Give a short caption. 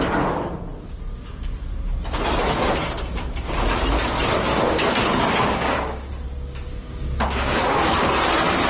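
Scrap sheet-metal guttering and steel roofing being dragged off a load and dropped.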